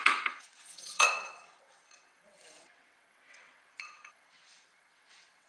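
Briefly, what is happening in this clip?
Kitchen prep sounds.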